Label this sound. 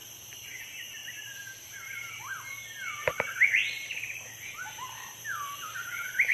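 birds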